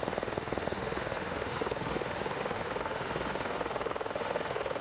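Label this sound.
helicopter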